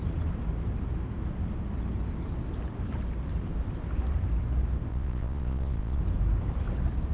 Slubice, Odra
city hum near river odra, slubice, poland.